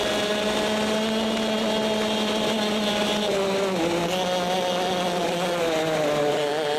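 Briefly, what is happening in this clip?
Two-stroke racing kart engine heard onboard at racing speed, its revs rising and falling through the corners.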